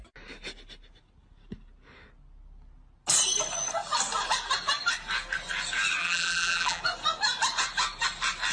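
After a quiet gap, a person laughing hard in quick repeated bursts starts about three seconds in and goes on.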